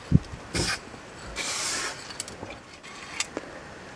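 Low-pressure Sigma spray paint can fired through a silver fat cap: a brief puff of hiss a little under a second in, then a longer hiss of under a second around the middle, a test dot and a line. A few light clicks and a knock come just before.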